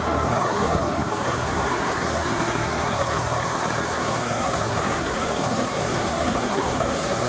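Power-driven paddy thresher running steadily while paddy bundles are fed in: a continuous engine drone with a low hum that swells and dips about once a second, under a dense whirring and rushing of the threshing drum.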